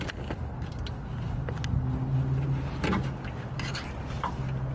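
Screwdriver clicking and scraping against the old, cracked rear differential bushing of a Nissan 350Z as it is pried out of the subframe after holes were drilled around it. One sharper knock comes about three seconds in, over a steady low hum.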